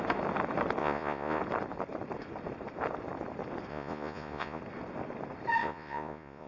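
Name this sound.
mountain bike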